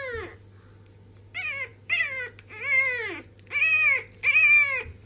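Bulldog puppy howling: a string of high, thin howls that each rise and then fall in pitch, one trailing off about half a second in, then five more coming about every half second from a second and a half on, with a short yelp at the very end.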